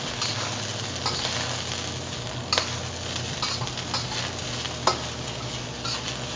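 Shredded cabbage sizzling in a hot carbon steel wok as it is stir-fried, with a metal spatula scraping and knocking against the wok now and then.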